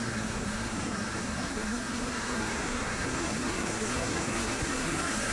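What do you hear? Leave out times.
Electric motor and propeller of an E-flite Pitts RC model biplane in flight, heard from the onboard camera as a whine mixed with rushing air. Its pitch rises and falls with throttle and airspeed.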